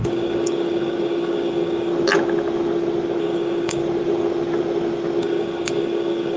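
Three short sharp clicks, the first the loudest, from a folding knife being handled during reassembly, over a faint steady hum.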